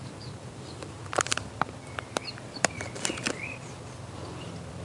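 Leek seedlings being pulled apart from a plastic seedling tray, a quick run of small clicks and crackles in the middle, over a low steady hum and a few faint bird chirps.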